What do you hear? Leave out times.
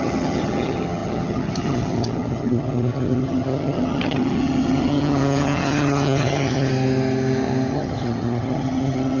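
A pack of Rotax Micro Max racing karts with small two-stroke engines running on the circuit. Several engine notes overlap, each rising and falling in pitch as the karts accelerate out of corners and lift off, swelling louder as the pack passes nearby.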